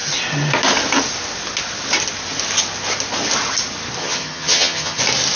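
Scattered clicks and light knocks of hands and tools working on plastic parts in a car's engine bay, with the sharpest click about half a second in.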